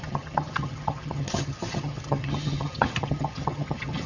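Wooden spatula stirring melted chocolate and cream in a bowl, with irregular small clicks and scrapes as it knocks against the bowl's sides, over a steady low hum.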